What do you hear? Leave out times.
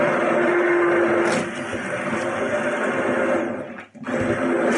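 Hand-held electric immersion blender running in a glass bowl, blending a runny egg and fish mixture.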